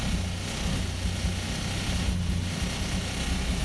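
Honda F23 inline-four engine, swapped into a Civic, idling steadily, with an even low drone and no revving.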